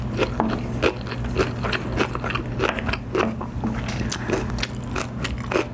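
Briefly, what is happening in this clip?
Close-miked biting and chewing of Korean fried chicken and kimchi rice: a dense, irregular run of crunches and wet mouth clicks, over a steady low hum.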